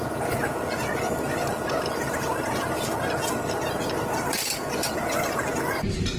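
Steady gym room noise with a faint hum during a barbell bench press, and a short metallic clank about four and a half seconds in as the loaded barbell is set back on the rack hooks.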